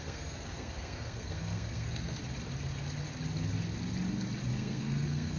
Sound effects > Natural elements and explosions
A river and small falls. Looped. Recorded at Bass Pro Shops.